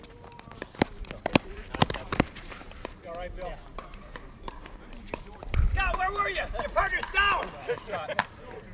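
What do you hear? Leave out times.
Pickleball paddles hitting a plastic ball during a doubles rally: a string of sharp pops at irregular spacing.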